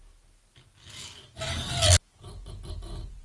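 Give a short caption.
Hand files scraping back and forth across the spine of a steel blank cut from a circular saw blade, filing notches for a decorative pattern.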